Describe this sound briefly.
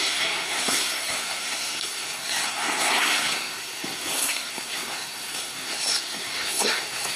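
Rustling of undergrowth with a few sharp, isolated knocks of a machete and a wooden pole being handled.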